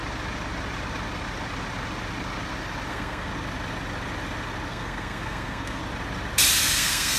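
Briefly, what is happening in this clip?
Class 377 Electrostar electric multiple unit standing at the platform with a steady low hum.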